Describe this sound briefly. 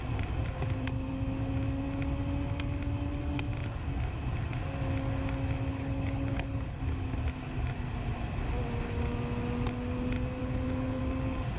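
Kawasaki Ninja ZX-10R inline-four engine under way on the road, its note climbing slowly and stepping down at several upshifts, with heavy wind rush on the microphone.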